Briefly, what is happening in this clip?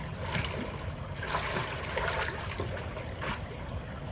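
Pool water splashing and sloshing as swimmers paddle and kick through it, in irregular splashes, over a steady low hum.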